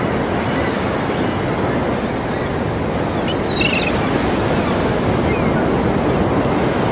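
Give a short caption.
Ocean surf washing steadily, with a few faint short high chirps now and then.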